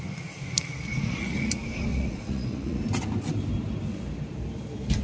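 Road traffic rumbling steadily, with a few sharp clicks and knocks close by.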